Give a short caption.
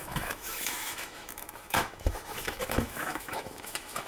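A cardboard parcel being unpacked: a box cutter slitting the packing tape, cardboard flaps being pulled open, sheets of paper rustling and packing paper crinkling, with a series of sharp knocks and thuds as the box and its lid are handled.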